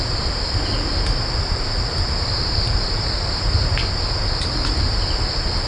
達保農場三區, 土坂, 達仁鄉 - Late night in the mountains
Late night in the mountains, Insect noise, Stream sound